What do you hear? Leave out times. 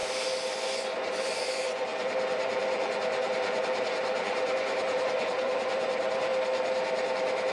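Metal lathe running at a steady speed, spindle turning a large machined disc.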